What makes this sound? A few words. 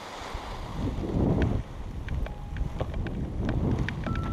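wind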